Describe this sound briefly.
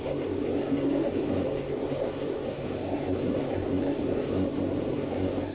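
Electric passenger train running on the rails with a steady motor hum over the rumble of the wheels.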